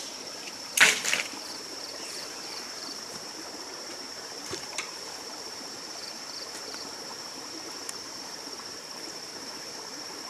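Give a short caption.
Sharp, irregular knocks of a machete working bamboo poles, with a couple of longer strokes, over a steady high-pitched insect drone.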